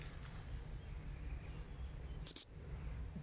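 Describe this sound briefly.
A dog-training whistle blown by the handler.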